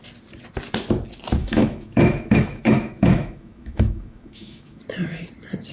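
Oracle cards being dealt one after another onto a table: a quick run of about ten light slaps and taps of card on card and tabletop, then soft rustling of cards near the end.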